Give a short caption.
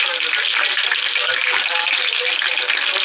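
Battered tempura pieces frying in a pan of hot oil: a steady, dense crackling sizzle of bubbling oil.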